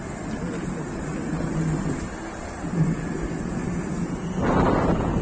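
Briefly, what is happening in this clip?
Wind rushing over the microphone of a camera on a moving e-bike.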